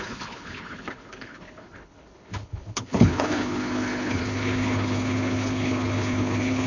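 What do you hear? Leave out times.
Water running from the faucet into a pot of lentils, with the camper's small electric water pump humming steadily as it runs.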